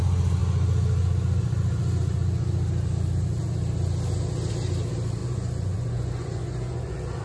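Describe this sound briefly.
MBTA commuter train pulling out, its diesel locomotive running with a low, steady drone that fades as the train moves away.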